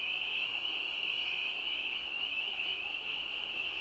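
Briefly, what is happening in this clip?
A dense chorus of spring peepers: many high, short, rising peeps overlapping so closely that they form one continuous shrill sound.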